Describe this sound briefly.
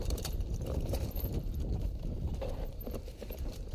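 Mountain bike riding fast over a rough dirt trail: a steady rumble of wind and tyre noise on the camera's microphone, with frequent rattles and knocks from the bike over bumps.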